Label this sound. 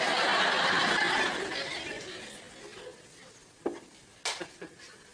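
audience laughter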